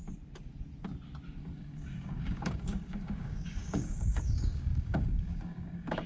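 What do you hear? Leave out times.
Scattered knocks and clicks of fishing tackle being handled in a small boat, over a low rumble, with a few short bird chirps.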